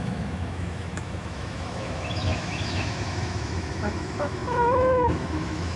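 White Orpington hen giving one drawn-out, wavering call about four and a half seconds in, lasting about half a second.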